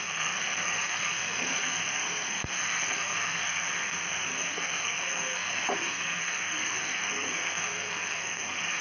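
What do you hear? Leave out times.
Mixed vegetables sizzling steadily in hot oil in a nonstick kadai as they are stirred with a wooden spatula, with a couple of faint knocks of the spatula against the pan.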